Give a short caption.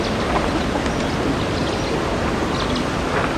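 Steady, even outdoor background noise beside open water, with a few faint clicks scattered through it.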